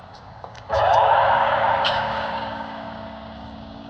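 A car driving past: a rush of road noise that comes in suddenly about a second in and fades away over the next few seconds, with a low steady hum underneath.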